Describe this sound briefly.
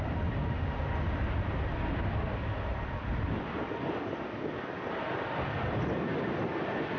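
Embraer E195-E2's geared turbofan jet engines at takeoff power: a loud, steady roar with a deep rumble and a high fan whine on top.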